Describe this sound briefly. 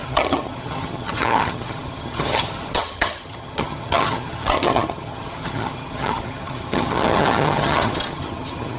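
Metal shokupan loaf tins clattering and knocking as freshly baked loaves are unloaded, with irregular sharp impacts over a steady low hum.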